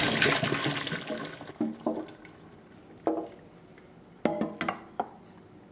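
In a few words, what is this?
boiling water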